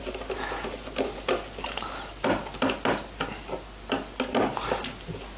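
Irregular small clicks and taps of hands handling a metal V2 gel blaster gearbox shell and tools, a dozen or so over a few seconds with a few sharper knocks in the middle.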